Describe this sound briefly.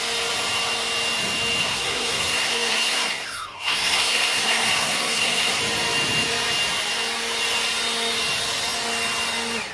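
Cordless electric leaf blower running steadily, a high motor whine over rushing air.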